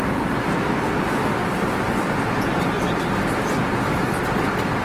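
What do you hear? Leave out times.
Steady cabin noise of an Airbus A320neo in cruise: an even rush of airflow with a low engine hum of several steady tones.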